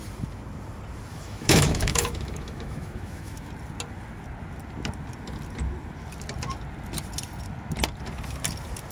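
A loud clatter of several sharp knocks about a second in, then scattered light clicks and knocks over a steady low rumble.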